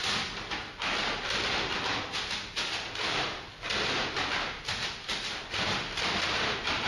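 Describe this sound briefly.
Brown paper bags played as percussion by four players: a dense crackling rustle of crumpled and shaken paper, rising and falling in rhythmic swells.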